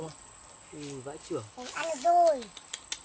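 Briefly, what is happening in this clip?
Voices talking or exclaiming in short bursts.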